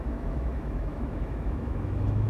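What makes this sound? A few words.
truck engine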